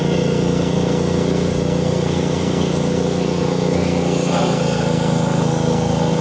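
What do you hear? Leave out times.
Honda GCV160 single-cylinder engine on a pressure washer running steadily at just over 3,300 rpm on a newly fitted carburetor, which the owner finds a little too fast.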